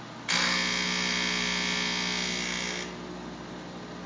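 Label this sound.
space heater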